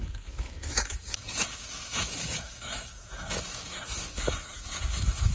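Crackling and rustling of dry corn stalks and husks as they are trodden and handled, with scattered small snaps.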